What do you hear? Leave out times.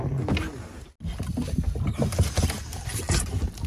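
Small-boat ambience: a steady low wash of water moving against the hull with wind buffeting the microphone, broken by a few sharp knocks and clicks.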